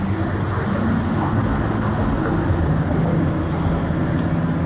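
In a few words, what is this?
traffic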